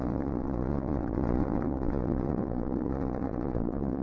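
Steady, deep noise of NASA's Space Launch System rocket in flight, heard from the ground, with its two solid rocket boosters and four RS-25 core-stage engines firing.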